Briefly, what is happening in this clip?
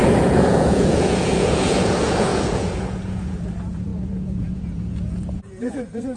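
A vehicle engine revving hard off-road.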